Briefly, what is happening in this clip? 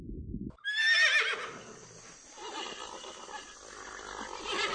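About a dozen loud, sharp peeps from young chicks, each falling quickly in pitch. They follow a low rumble and a brief falling animal cry.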